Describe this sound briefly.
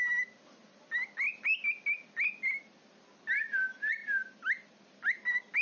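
Lutino cockatiel whistling: quick runs of short whistled notes that swoop up and down, strung into phrases, with brief pauses between the runs.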